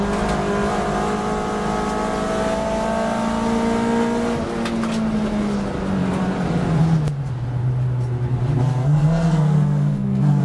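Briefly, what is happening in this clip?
A racing car's engine heard from inside the cockpit, held at high revs for long stretches.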